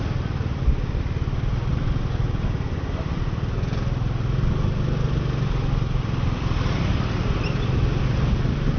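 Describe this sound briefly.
Motor scooter running on the move through city traffic, its engine hum and the rush of wind and road noise rising and falling as it speeds up and slows.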